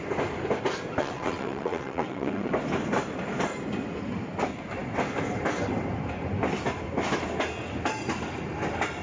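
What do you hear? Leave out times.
Passenger train coach wheels running over rail joints and points with a clickety-clack, heard from the coach's open door.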